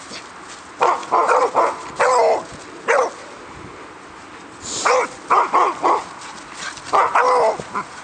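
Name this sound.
dog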